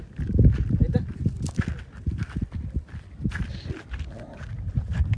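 Gusty wind buffeting the microphone, an uneven low rumble that sets in about half a second in and keeps going.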